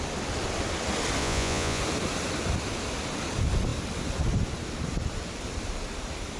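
Rough surf washing and breaking over jetty rocks, a steady rushing wash of seawater. Wind buffets the microphone in low rumbling gusts about three and a half to four and a half seconds in.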